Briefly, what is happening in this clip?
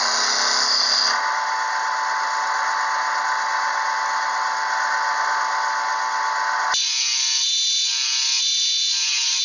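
Harbor Freight wood lathe running with a turning tool cutting into a spinning cherry spindle.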